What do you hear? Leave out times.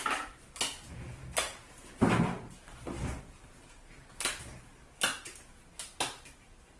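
Irregular clicks, taps and short rustles of trading-card packaging and plastic card holders being handled on a glass counter, with a couple of duller knocks.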